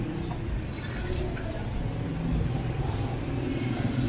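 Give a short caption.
Street traffic.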